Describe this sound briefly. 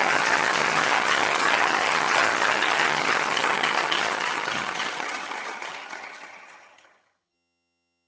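Audience applauding, starting suddenly after a moment of near silence, holding steady.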